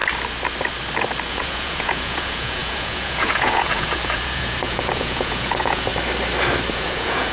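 Underwater ambience picked up through an action camera's waterproof housing: irregular small clicks and taps, a sharp click near the start, and two short rustling bursts in the middle. Under them runs a steady hiss with a faint high whine.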